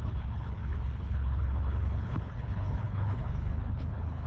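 Auto-rickshaw riding through heavy rain, heard from inside the open cab: a steady low engine drone under the hiss of the downpour. A sharp click about two and a half seconds in, and a fainter one near the end.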